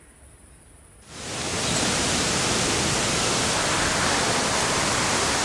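A large waterfall rushing: a loud, steady, even noise that starts abruptly about a second in, after a short quiet stretch.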